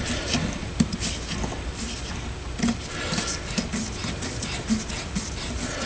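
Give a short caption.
Threading die in a knurled die holder turned by hand on the lathe, cutting a thread on small hex stock: faint, irregular scraping and rubbing with many small clicks.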